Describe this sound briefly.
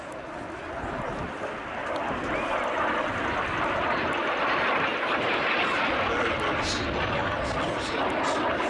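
BAC Jet Provost T.3A jet trainer flying its display.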